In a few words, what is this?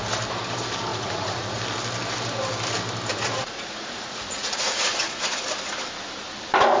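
aluminium foil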